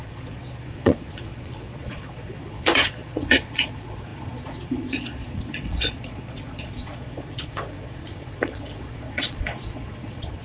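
Metal spoon and fork clinking and scraping against a plate while eating. Several sharp clinks come in the first four seconds, then lighter, scattered clicks.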